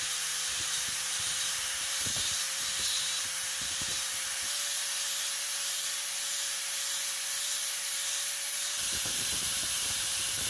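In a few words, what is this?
grinder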